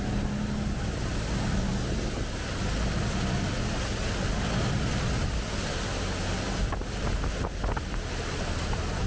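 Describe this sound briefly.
Bangkok canal taxi boat's diesel engine running at cruising speed, a loud steady drone, with water rushing past the hull and wind buffeting the microphone.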